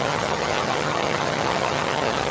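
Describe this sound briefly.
Shallow mountain trout stream running over rocks and riffles: a steady rushing of water.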